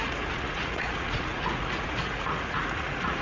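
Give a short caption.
Ground beef sizzling in a hot cast-iron skillet, a steady frying hiss with scattered crackles and pops.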